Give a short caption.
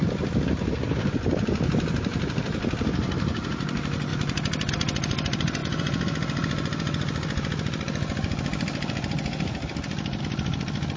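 A two-wheel walking tractor's single-cylinder diesel engine runs steadily while the tractor churns through a flooded rice paddy on cage wheels.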